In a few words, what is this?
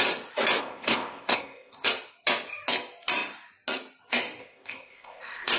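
spatula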